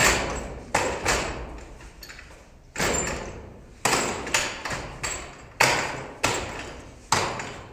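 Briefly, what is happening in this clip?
Wing Tsun wooden dummy (mook yan jong) being worked by hand: forearms and palms knock on its wooden arms and trunk in quick, irregular runs of sharp knocks, each ringing briefly, with short pauses between the runs.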